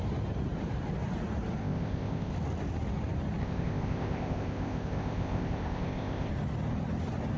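Steady, loud city street traffic noise: the low rumble of vehicle engines passing on the road.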